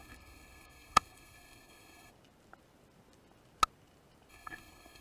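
Sharp clicks heard underwater, two loud ones about two and a half seconds apart with a fainter tick between them, over a steady low hiss.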